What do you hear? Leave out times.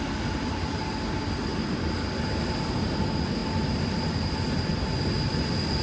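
Passenger train coach heard from inside, rumbling and rattling along the track with occasional clacks from the wheels.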